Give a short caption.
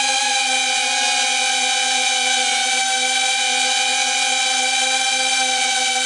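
FPV quadcopter's brushless motors and propellers whining steadily, picked up by the onboard camera's built-in microphone, the pitch holding nearly constant.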